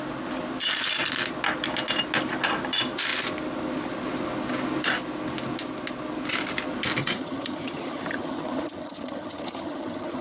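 Small plastic LEGO pieces clicking and clattering as they are handled and snapped together, a flurry of clicks with a short rattle about half a second in, sparser clicks after, and another cluster near the end.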